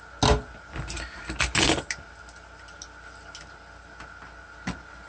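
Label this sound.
tool handling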